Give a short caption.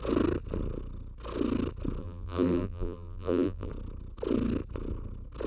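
Domestic cat purring close up.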